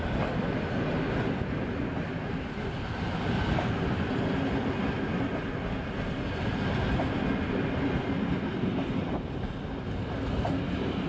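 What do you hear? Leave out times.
Vintage passenger coaches of a historic train rolling past close by, a steady rumble with wheel clicks over the rail joints.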